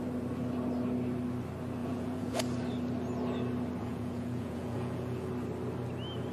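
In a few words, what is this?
golf club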